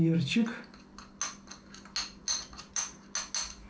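A metal spoon clinking repeatedly against a small glass saucer while ground pepper is scooped from it, about three light clinks a second.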